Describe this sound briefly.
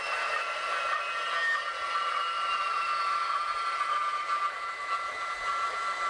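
Makita GBP01 40V brushless cordless band saw cutting through a 2x4 rectangular steel tube with a 1/8-inch wall, stood on end for a 4-inch-deep cut. The blade runs steadily through the metal with a high-pitched whine.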